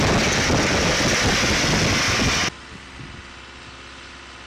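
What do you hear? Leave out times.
Farm tractor engines running in a string of short clips.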